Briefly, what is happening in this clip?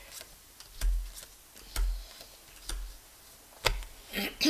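Cards being laid down one at a time on a tabletop.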